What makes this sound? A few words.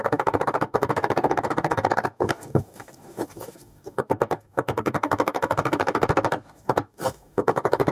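hammer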